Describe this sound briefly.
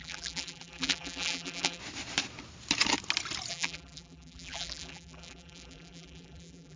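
Groundbait being handled and poured.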